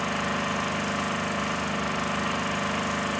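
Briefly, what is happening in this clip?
16mm film projector running: a steady mechanical whir of its motor and film transport, with a constant hum and no change in speed.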